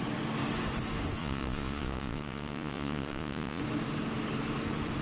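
Belt-driven rooftop exhaust fan running steadily on a freshly tightened V-belt: a constant motor hum over the rush of moving air.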